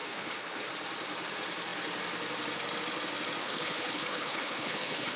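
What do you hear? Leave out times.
Three-head industrial hair-weft sewing machine with SunStar sewing heads running steadily as it stitches hair wefts.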